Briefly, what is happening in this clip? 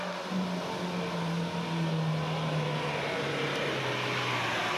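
Lada Niva 4x4's engine revving up and down under load as it drives through deep, water-filled mud ruts, its pitch climbing and falling again and again.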